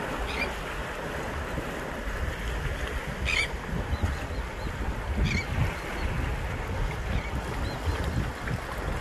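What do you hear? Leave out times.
Sea surf washing against a rocky shoreline, with gusty wind rumbling on the microphone.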